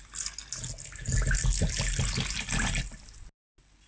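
Water poured into a plastic blender jar onto cooked rice and sugar, splashing and trickling quietly, stopping about three seconds in.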